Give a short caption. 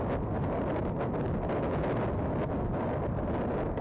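Loud, steady wind rush on the microphone of a CFMoto 250NK motorcycle cruising at about 65–77 km/h.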